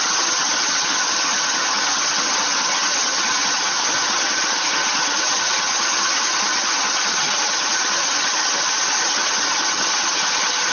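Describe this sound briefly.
Paint sprayer running: a loud steady hiss over a steady whine.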